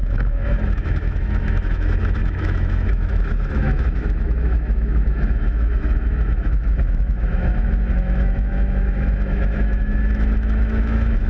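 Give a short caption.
Caterham Roadsport race car's four-cylinder engine at racing speed, heard from its open cockpit, revving up and dropping back repeatedly through gear changes and lifts.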